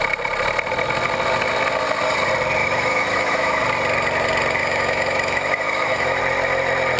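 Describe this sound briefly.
66/80cc Chinese two-stroke bicycle motor kit running steadily while under way.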